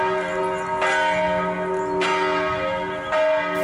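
Church bell tolling, four strikes a little over a second apart, each ringing on.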